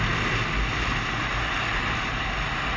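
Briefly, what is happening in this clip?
Suzuki Katana 750 inline-four motorcycle engine running at road speed under steady wind rush over the helmet-mounted microphone.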